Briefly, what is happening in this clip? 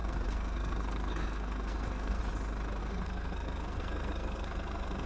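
Homemade toy tractor's small battery-powered electric motor running, a steady whirring with a low rumble underneath.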